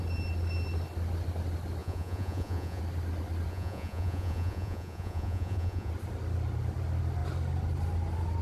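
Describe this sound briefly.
BYD K9 electric bus running, its electric drive whining in tones that glide up and down in pitch as the bus speeds up and slows, over a steady low hum.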